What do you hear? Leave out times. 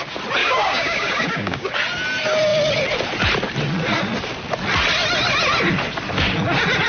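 Several horses whinnying over and over, with hooves stamping and the scuffling thuds of a fistfight.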